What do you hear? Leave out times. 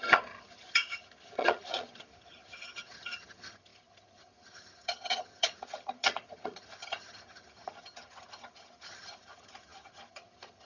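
Steel parts of a lathe milling attachment clinking, knocking and scraping as they are set on the cross slide and bolted down.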